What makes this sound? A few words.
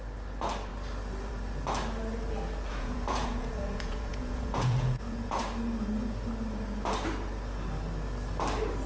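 camera shutter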